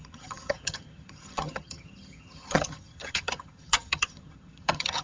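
Irregular clicks, taps and rattles of a throttle cable being pulled and worked through the crowded handlebar and frame of a Honda Ruckus scooter, the cable housing knocking against other cables and parts, with one sharper knock a little under halfway through.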